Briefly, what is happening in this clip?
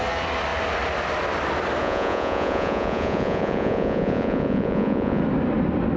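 Boeing 737-800's CFM56-7B turbofan engines at takeoff power.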